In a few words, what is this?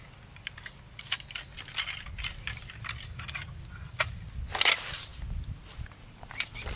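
tent poles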